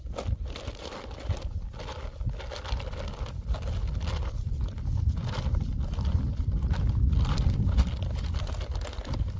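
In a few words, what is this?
plastic sack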